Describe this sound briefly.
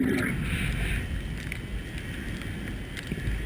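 Underwater sound picked up through a camera housing.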